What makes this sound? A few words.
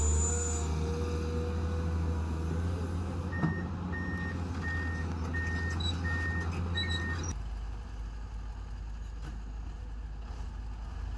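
dump truck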